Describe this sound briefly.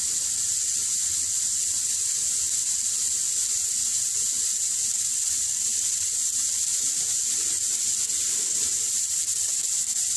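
Vegetables sizzling steadily as they fry in an aluminium pan.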